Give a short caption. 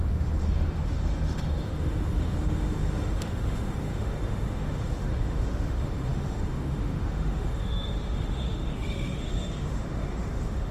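Outdoor park ambience.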